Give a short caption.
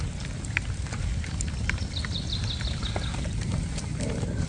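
Cooking fire crackling and popping in irregular small clicks over a low steady rumble.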